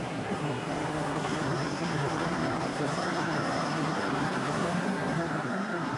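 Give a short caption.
Steady city street traffic noise, an even background hum of passing vehicles with no single event standing out.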